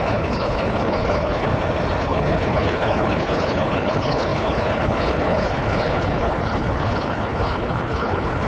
lisbon, travessa do salitre - lisboa plaza hotel, terrace
terrace of the lisboa plaza hotel. lisbon is full of constructuon sets.
Lisbon, Portugal, 1 July